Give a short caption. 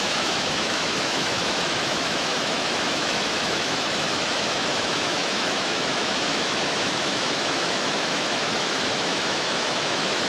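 Steady rush of whitewater rapids on a mountain river.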